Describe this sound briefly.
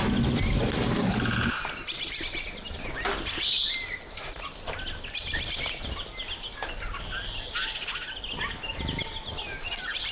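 Mostly near silence with faint bird chirps in the background.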